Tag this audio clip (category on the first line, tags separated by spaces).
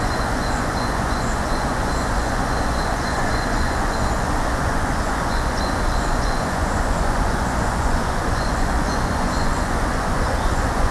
Soundscapes > Nature
weather-data alice-holt-forest nature modified-soundscape field-recording raspberry-pi Dendrophone sound-installation soundscape phenological-recording natural-soundscape artistic-intervention data-to-sound